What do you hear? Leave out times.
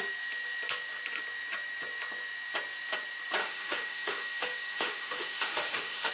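Irregular light clicks and taps of a metal diamond core bit being handled and fitted into a drill press chuck.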